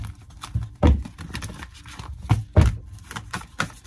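A deck of oracle cards being shuffled by hand: a run of light card clicks broken by several sharp thumps, the loudest at the start, just after one second and near three seconds.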